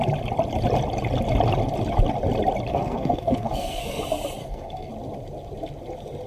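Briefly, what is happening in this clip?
A scuba diver breathing through a regulator, heard underwater.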